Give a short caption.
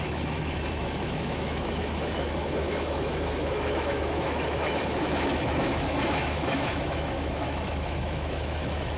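Indian Railways passenger train running along the track, heard from one of its own coaches: a steady rumble of wheels on rail, with clickety-clack over rail joints now and then.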